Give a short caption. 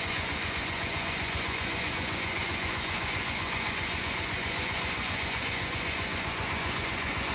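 Jiang Fa single-cylinder diesel engine idling steadily, an even fast run of firing pulses, as it drives a bandsaw mill through a rubber belt.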